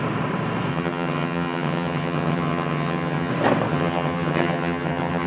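Fire engine running steadily with its pump working: a low drone under a broad hiss. One brief, sharper sound stands out just past the middle.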